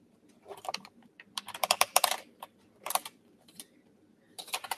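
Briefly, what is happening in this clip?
Handling noise.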